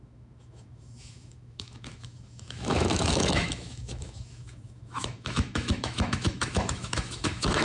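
A deck of reading cards being shuffled: a short dense riffle about two and a half seconds in, then a longer run of quick card flicks from about four and a half seconds in until near the end.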